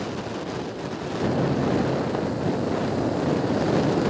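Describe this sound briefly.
Wind rushing over the microphone of a moving motorcycle.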